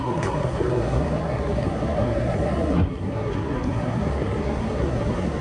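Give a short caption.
Caterpillar T-series dozer's diesel engine running under load as the rear ripper's hydraulic cylinder moves the shank in and out, with a steady high whine over the engine.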